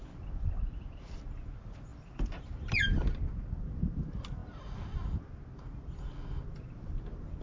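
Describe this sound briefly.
Wind buffeting the microphone with a steady low rumble while a bass angler handles his rod and reel.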